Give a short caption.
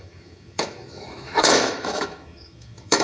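A Champion wall clock's case knocking and scraping against the wall as it is hung back up. It makes a string of separate knocks and clicks.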